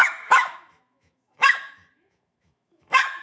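Small fluffy dog barking to be let outside: four short, sharp barks, the first two in quick succession about half a second in, then two single barks spaced about a second and a half apart.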